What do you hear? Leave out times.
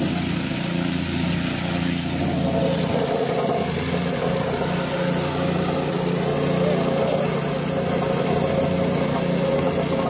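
Small petrol-engined vibratory plate compactor running steadily as it tamps a fresh asphalt patch into a pothole.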